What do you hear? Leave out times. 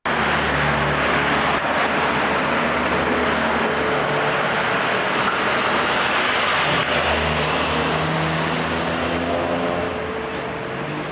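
W-class tram passing close by on street track: loud running noise of wheels on rails.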